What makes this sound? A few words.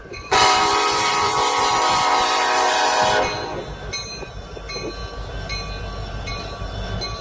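train horn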